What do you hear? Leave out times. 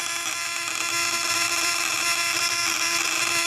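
Homemade 12-volt high-voltage shocker buzzing loudly and steadily as its vibrating contact-breaker points drive the coil, which makes sparks jump between the output wires. The buzz swells and eases in loudness.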